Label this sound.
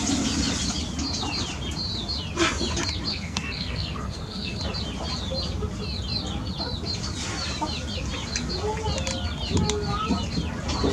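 bird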